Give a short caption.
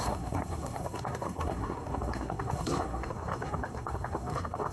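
Tom yum fish soup boiling hard in an aluminium pot: dense, steady bubbling made of many small pops.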